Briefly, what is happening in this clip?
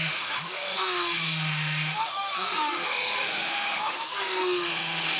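Cordless oscillating multi-tool with a scraper blade buzzing as it scrapes soft, under-cured epoxy off maple floorboards; its pitch dips and recovers again and again as the blade bites and eases off.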